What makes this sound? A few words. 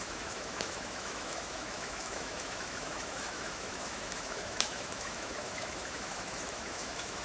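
stream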